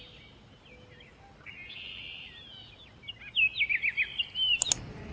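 Small songbirds chirping over a faint outdoor hiss, the chirps scattered at first and then a quick run of them about three and a half seconds in. A sharp click sounds just before the end.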